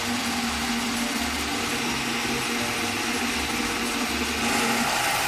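Countertop electric blender running steadily, blending a thin tahini, lemon and mint sauce. The motor's sound shifts and grows a little louder about four and a half seconds in, then winds down at the very end.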